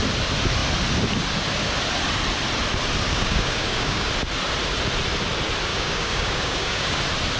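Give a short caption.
Tall waterfall falling onto rocks into its plunge pool: a steady, even rushing of water.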